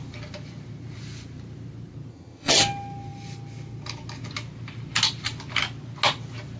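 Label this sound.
air rifle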